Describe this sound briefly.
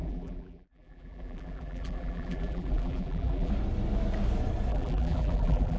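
Steady mechanical motor hum over a low rumble.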